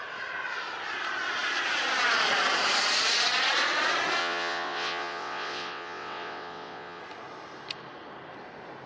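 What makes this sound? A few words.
model jet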